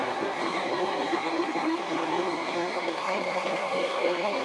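Electric juicer-blender motor running, its blade whirring through chopped muskmelon, milk and sugar in the jug to blend a milkshake. The hum is steady with a slight rise in pitch in the first second, and the motor stops near the end.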